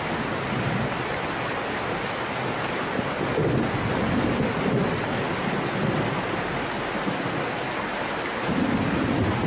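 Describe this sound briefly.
Heavy rain falling steadily, with several low rolls of thunder coming and going: one brief roll early on.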